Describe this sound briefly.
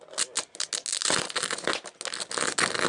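Electric arc from a copper rod fed by four lead-acid batteries in series, short-circuiting a motherboard and burning through its copper.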